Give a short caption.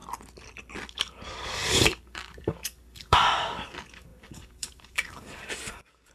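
Close-miked chewing and crunching of spicy cold buckwheat noodles and bulgogi, with many small mouth clicks and several louder bursts.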